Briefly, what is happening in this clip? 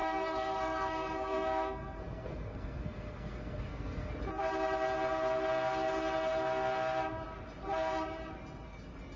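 EMD GP9R locomotive's air horn heard from inside the cab, sounding the grade-crossing signal.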